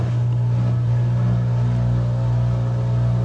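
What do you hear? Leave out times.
Maytag front-load washer's drum motor running during its diagnostic spin test, a steady low hum as the drum turns.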